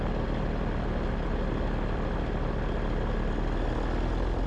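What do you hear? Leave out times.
Paramotor engine and propeller running steadily in flight, with wind on the microphone.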